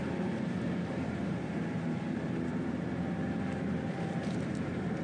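Car engine and road noise heard from inside the cabin, a steady drone, with a few faint clicks near the end.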